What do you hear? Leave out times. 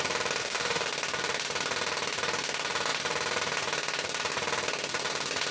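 A solid-state Tesla coil, driven by a MOSFET bridge, firing its spark discharge in interrupted (staccato) mode.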